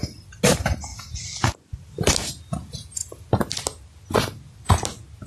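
Footsteps on a dirt forest trail, short crunching steps at a walking pace of about three steps every two seconds.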